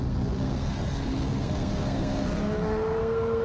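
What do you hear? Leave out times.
2017 Triumph Daytona 675R's inline three-cylinder engine at high revs on track, heard over heavy wind noise.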